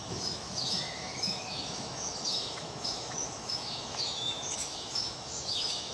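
Small birds chirping over and over, short quick calls that repeat every fraction of a second, above a steady faint background noise.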